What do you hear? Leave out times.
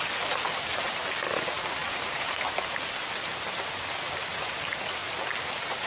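Water splashing and pattering: a steady hiss with scattered sharper splashes.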